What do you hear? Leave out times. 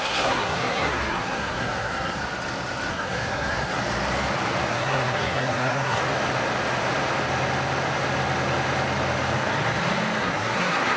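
Oldsmobile 442's V8 engine starting.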